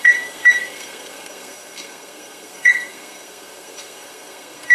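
Oven control-panel keypad on an electric range beeping as its buttons are pressed: four short, high beeps, two close together just after the start, one about three seconds in and one near the end, as the oven temperature is reset to 325 degrees.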